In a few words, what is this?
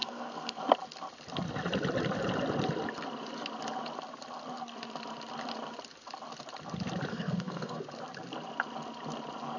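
scuba bubbles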